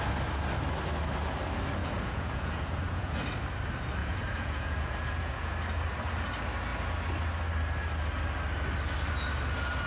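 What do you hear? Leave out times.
Heavy diesel truck engines at close range: a Peterbilt truck pulls through, its engine note stepping up and down as it works through the gears.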